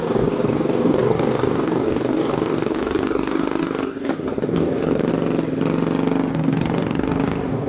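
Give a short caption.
Straight-piped 110cc Chinese quad's small single-cylinder four-stroke engine running loud and unmuffled, revving up and down as it is worked through deep mud.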